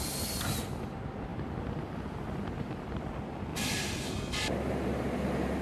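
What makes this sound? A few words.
vacuum forming machine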